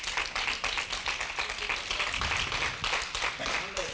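Congregation clapping faintly, a patter of many irregular hand claps.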